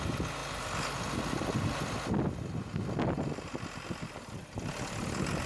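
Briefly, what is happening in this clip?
A John Deere 4840 tractor's 7.6-litre six-cylinder turbo diesel runs steadily as the tractor drives slowly past.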